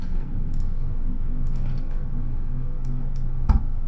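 Scattered clicks of a computer mouse and keyboard as a list is selected, copied and pasted, over a steady low hum. A louder thump comes a little under three and a half seconds in.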